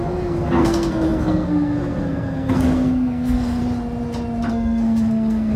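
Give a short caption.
Bus engine and drivetrain: a steady low hum under a whine that slowly falls in pitch, breaks off.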